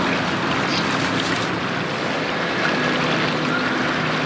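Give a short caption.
Steady harbour ambience: an even wash of water and wind noise.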